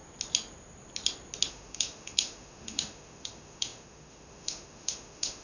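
A home-made metal speargun trigger mechanism clicking as its trigger and safety lock are worked by hand. There are about fifteen light, sharp clicks, singly and in quick pairs, at irregular spacing.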